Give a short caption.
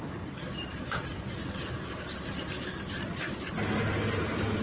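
Small wire whisk beating a wet yogurt-and-sugar mixture in a glass bowl: rapid ticking and scraping of the wires against the glass, with three sharper metal-on-glass clinks.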